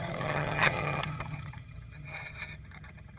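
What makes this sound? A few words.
ATV engine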